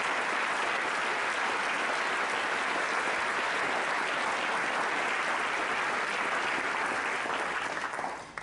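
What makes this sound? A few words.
applause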